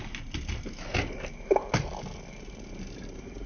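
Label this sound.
toy car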